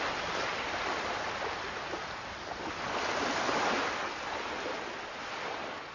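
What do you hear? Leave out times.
Sea waves washing in.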